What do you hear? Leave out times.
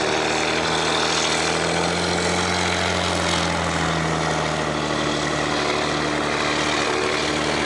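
John Deere 7920 tractor's six-cylinder diesel running hard through an open exhaust pipe while pulling a laser land leveler loaded with soil. The engine note rises and falls a few times as the load changes.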